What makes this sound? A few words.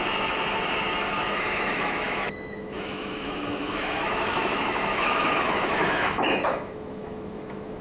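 drill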